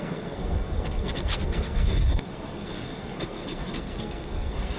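Kitchen knife cutting into a mango on a wooden cutting board: faint scraping and a few light clicks. A low rumble runs underneath for the first two seconds or so and stops abruptly.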